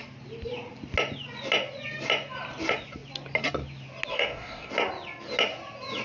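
Knife chopping through fresh bamboo shoots against a wooden board, one sharp chop a little over every half second.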